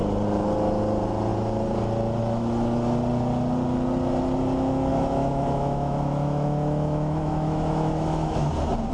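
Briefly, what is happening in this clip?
Triumph Dolomite Sprint race car's 16-valve slant-four engine heard from inside the cabin under hard driving: the engine note climbs steadily as it pulls.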